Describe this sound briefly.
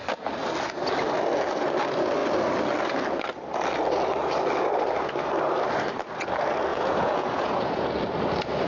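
Skateboard wheels rolling over concrete, with sharp clacks of the board popping and landing scattered through.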